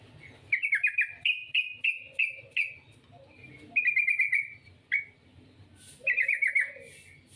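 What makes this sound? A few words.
bulbul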